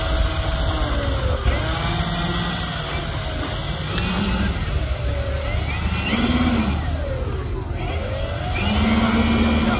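The twin propellers and motors of a radio-controlled OV-10 Bronco scale model whir as it taxis, the pitch rising and falling several times with the throttle.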